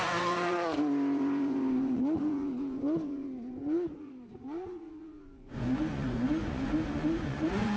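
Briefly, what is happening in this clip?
Porsche 997 GT+ rally car's flat-six engine at full attack.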